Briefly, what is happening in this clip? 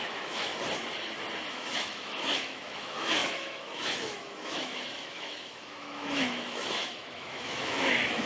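Road traffic passing close by, cars and vans going past one after another. Each engine note drops in pitch as the vehicle passes.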